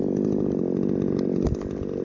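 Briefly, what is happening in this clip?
Orange two-stroke petrol chainsaw running.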